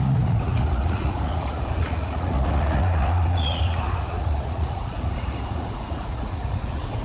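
An insect, cricket-like, chirping steadily in a high-pitched pulse of about two chirps a second, over a low rumble.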